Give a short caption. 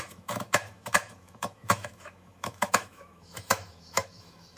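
Kitchen knife cutting raw meat on a plastic cutting board: scraping and slicing with scattered knocks.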